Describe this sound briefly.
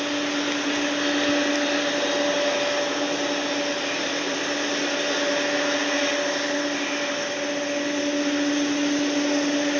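Airliner's jet engines running, a muffled growl: a few steady whining tones over a broad, even rush.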